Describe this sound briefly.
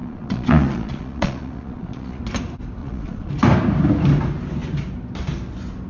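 BMX bike street riding: tyres and pegs knocking onto ledges and hard landings on concrete, heard as a series of sharp clattering hits.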